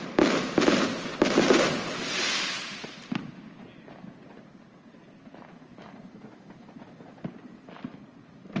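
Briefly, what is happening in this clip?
Fireworks going off.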